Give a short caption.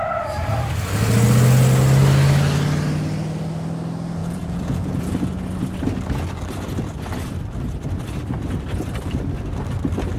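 A run of car sounds.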